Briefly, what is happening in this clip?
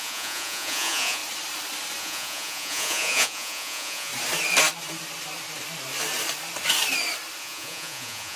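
Cordless drill-driver spinning in short bursts as it runs bolts into the oil cooler and filter housing of a 4.4 V8 diesel engine.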